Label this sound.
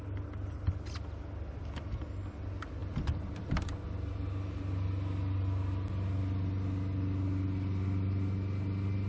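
boat motor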